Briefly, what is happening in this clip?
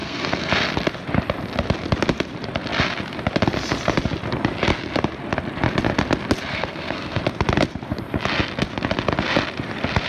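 Fireworks display: a continuous, dense barrage of bangs and crackling from shells bursting in the sky.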